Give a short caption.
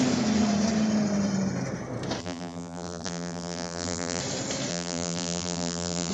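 Homemade electric quadricycle with two 350 W hub motors driving on a wet road: a steady hiss of tyres on the wet surface, with a motor whine that slowly rises and falls in pitch several times.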